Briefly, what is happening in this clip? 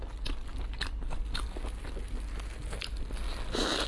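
Close-miked eating: biting and chewing into crisp-crusted stuffed buns, with a run of short crackly crunches and mouth clicks.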